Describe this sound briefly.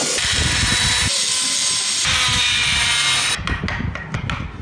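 Wood carving in short edited clips: a hand carving tool scraping and cutting into small wooden wheels.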